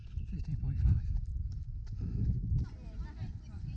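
A runner's footsteps and wind buffeting the camera's microphone, with faint, indistinct voices in the background.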